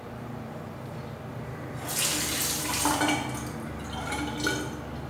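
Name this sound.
water tap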